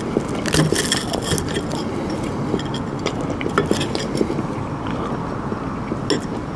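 Metal fork clinking and scraping against a ceramic plate while cutting through a grilled sausage. There is a sharp clink with a short scrape about half a second in, a few lighter clicks midway, and another sharp clink near the end.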